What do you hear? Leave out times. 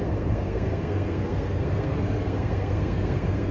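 The cruise ship Marella Explorer's engines running as it manoeuvres close alongside the quay.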